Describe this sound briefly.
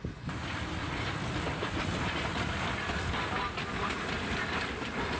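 1917 South Australian Railways T class steam locomotive No. 251 running past with a train, its exhaust beats and wheels clattering over the rail joints.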